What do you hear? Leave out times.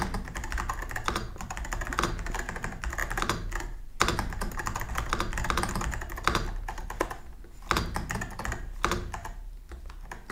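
Typing on a computer keyboard: a quick, uneven run of key clicks.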